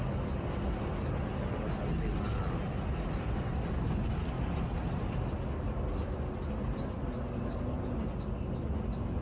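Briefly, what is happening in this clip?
Inside a Mercedes-Benz OH 1626 coach at highway speed: steady diesel engine hum under road and tyre rumble.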